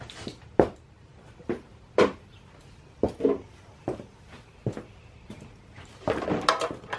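Scattered sharp clicks and light knocks, about a dozen at uneven spacing, with a short rustling clatter near the end: motorcycle parts and tools being handled during reassembly.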